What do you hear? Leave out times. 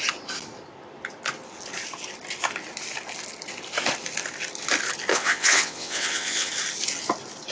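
Crinkling and rustling of foil-wrapped trading-card packs and a small cardboard box being handled as the box is opened and the packs taken out, with scattered sharp crackles and taps.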